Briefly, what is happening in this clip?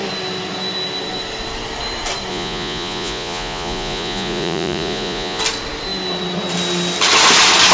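Upright bagless vacuum cleaner running on carpet.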